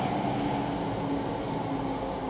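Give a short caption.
Fire engine's diesel engine running as the truck pulls away, the sound slowly fading.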